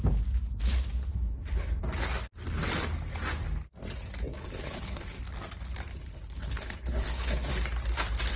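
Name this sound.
crisp packet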